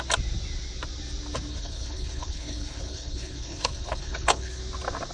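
Scattered light clicks and knocks of the trolling motor and its aluminium bow-mount bracket being handled, over a steady low hum.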